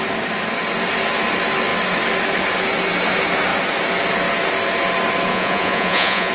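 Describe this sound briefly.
Machinery of a PVC pipe extrusion line running: a steady mechanical hum and hiss with several constant tones.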